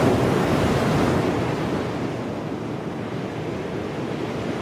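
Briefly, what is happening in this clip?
Ocean surf.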